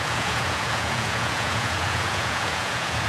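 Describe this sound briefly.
Multi-jet fountain splashing steadily into its basin: an even rush of falling water.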